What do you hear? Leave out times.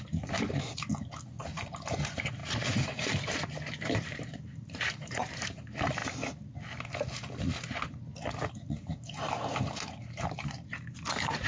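Dogs eating a wet slop of chicken, rice, fruit, vegetables and lentils from a plastic bowl, with irregular wet chewing and smacking throughout.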